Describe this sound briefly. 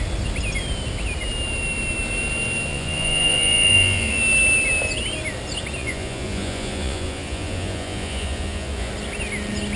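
Thin, distant whine of a small RC airplane's electric motor and propeller in flight.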